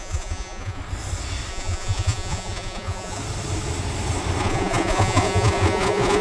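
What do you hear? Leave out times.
Adelaide Metro diesel railcar running round a tight curve: diesel engine and rolling noise, with wheel squeal from the curve.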